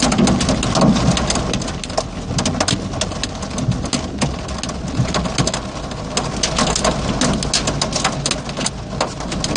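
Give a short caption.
Rain and hail hitting a car's roof and windscreen, heard from inside the cabin: a steady hiss of rain with dense, irregular sharp ticks of hailstones.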